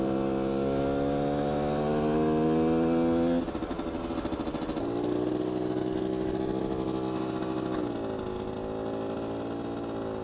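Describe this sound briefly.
Rieju MRT 50's 50 cc two-stroke engine under way, its pitch climbing as it pulls and dropping back at each gear change, several times over.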